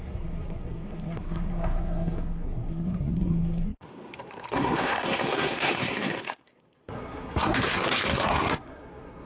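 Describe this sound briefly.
A car running slowly with a steady low engine hum while its tyre rolls over and crushes objects.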